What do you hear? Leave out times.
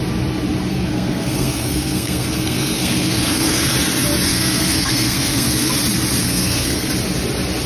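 Food sizzling on a hibachi griddle over a steady low hum.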